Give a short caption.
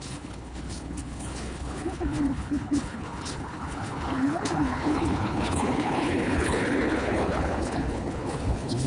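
A car driving past on the road.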